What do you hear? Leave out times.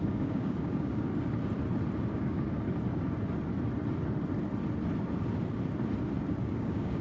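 Steady road noise inside a car's cabin at freeway speed: low tyre and engine hum.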